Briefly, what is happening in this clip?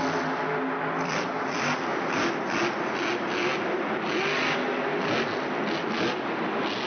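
Grave Digger monster truck's supercharged V8 engine revving hard and continuously, the pitch rising and falling as the throttle is worked.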